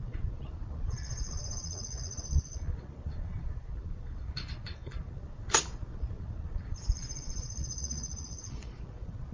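Two high, rapid trills from a small wild animal, each lasting under two seconds and about four seconds apart, over a steady low rumble. A single sharp click sounds just before the second trill.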